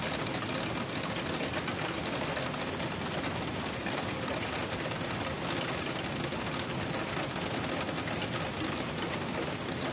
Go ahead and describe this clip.
Soundscapes > Other
Rain under the Window
Sound of rain recorded from below a closed roof window
window, rain, storm, weather, raining, indoors, shower, cozy